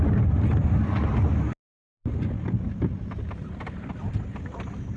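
Road noise inside a moving car, with wind buffeting the microphone at first. The sound drops out for half a second a little under two seconds in, then goes on quieter with a few light clicks.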